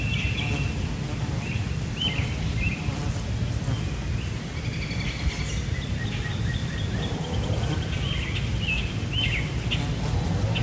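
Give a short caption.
Songbirds chirping and trilling in short, varied phrases over a steady low background rumble.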